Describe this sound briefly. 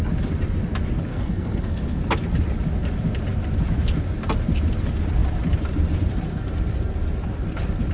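Inside the cab of a 4x4 pickup crawling over a rocky trail: a steady low rumble from the engine and tyres, with light rattles and clicks scattered through it as the truck jolts over the rocks.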